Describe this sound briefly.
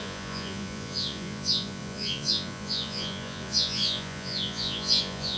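A small bird chirping over and over.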